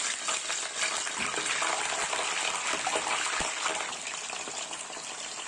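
Hollowed-out potatoes deep-frying in hot oil: a steady hiss and crackle of sizzling oil, with a couple of faint knocks as potatoes go into the pan.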